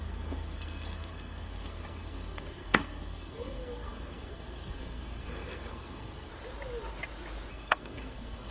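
A Doberman biting and gnawing a rubber basketball: faint rubbery squeaks and rubbing, with two sharp clicks, about a third of the way in and near the end, over a low steady rumble.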